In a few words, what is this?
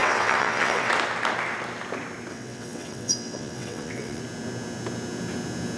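applause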